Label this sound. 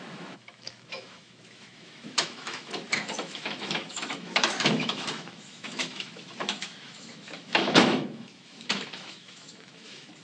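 door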